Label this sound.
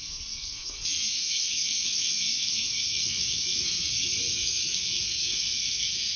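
insects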